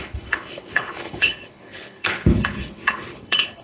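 Rolling pin working puri dough on a rolling board, giving a quick run of light clicks and knocks, about two or three a second, some with a short ring, and a heavier thud about halfway through.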